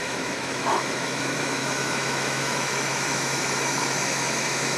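Plumber's gas blowtorch burning steadily in the firebox of a live steam model locomotive, together with a small battery-operated blower fan running on the chimney to draw the fire through the boiler tubes while steam is raised. A steady hiss over a low hum.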